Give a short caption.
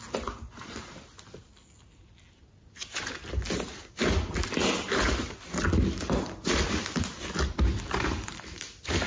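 Glossy slime mixed with clay and glitter being squeezed and kneaded by hand, giving rapid sticky crackling clicks. The crackling comes in three spells.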